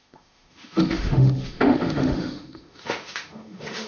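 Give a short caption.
Metal storage cabinet doors being handled, with clanks and a scraping rattle.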